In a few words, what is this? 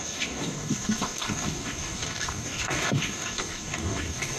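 water splash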